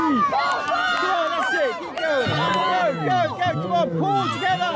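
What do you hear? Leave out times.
Crowd of spectators, many of them children, shouting and cheering encouragement to a tug-of-war team, with many high voices overlapping.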